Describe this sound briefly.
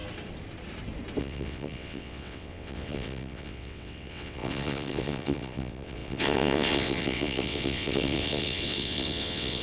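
1943 Davenport-built steam locomotive heard from its cab: a low rumble with scattered knocks.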